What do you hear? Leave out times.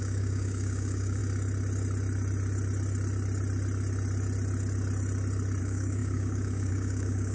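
VW Passat 2.0 common-rail TDI four-cylinder turbodiesel heard at the tailpipe of a 3.5-inch straight-pipe exhaust, idling steadily.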